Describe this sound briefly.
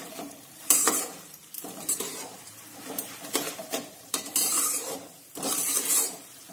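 Spatula stirring puffed rice through hot jaggery syrup in a kadai: irregular scraping strokes against the pan, with the crisp rustle of the puffed rice being tossed.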